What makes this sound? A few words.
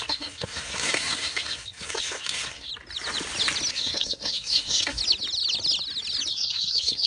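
chick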